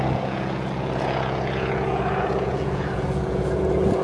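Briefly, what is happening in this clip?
Boeing Stearman biplanes' radial engines droning as they fly past.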